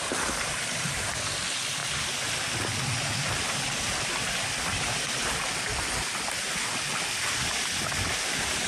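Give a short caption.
Steady hiss of water.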